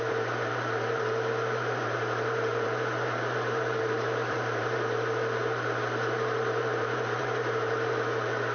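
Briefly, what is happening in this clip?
Bridgeport vertical milling machine running steadily with its spindle turning, as used to find the edges and centre of the part: a constant hum with a steady whine and no change.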